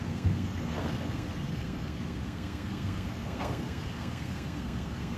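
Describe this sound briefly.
A heavy engine running steadily.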